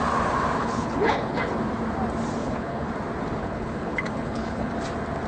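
Steady motor vehicle and street traffic noise with a low steady hum, and people's voices briefly about a second in and again at the end.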